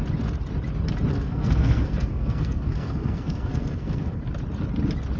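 A vehicle driving over a rough gravel road, heard from inside the cabin: a steady low rumble of engine and tyres with frequent irregular knocks and rattles from stones under the wheels and the body shaking.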